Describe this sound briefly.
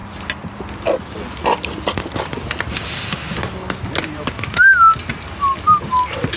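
Scattered clicks and clinks of tongs, plates and cutlery around a barbecue grill and serving table.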